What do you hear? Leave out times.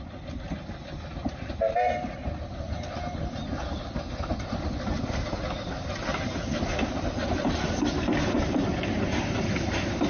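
Narrow-gauge steam train passing over a level crossing.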